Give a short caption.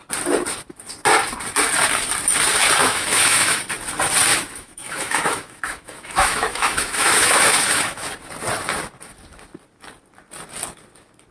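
Shiny plastic gift wrap crinkling and rustling in irregular bursts as a present is unwrapped by hand.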